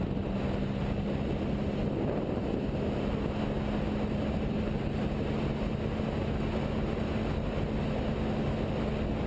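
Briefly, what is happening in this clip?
2011 Triumph Speed Triple's 1050 cc inline three-cylinder engine under way at cruising speed.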